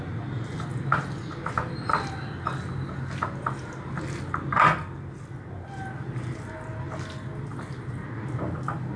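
Hands mixing chicken pieces with spices in a ceramic bowl: wet squishing with a run of sharp clicks and knocks against the bowl, the loudest about four and a half seconds in, over a low steady hum.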